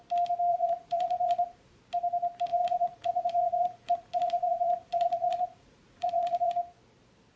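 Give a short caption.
Clicking of an N0SA SP4 magnetic-tension iambic paddle's levers being pressed.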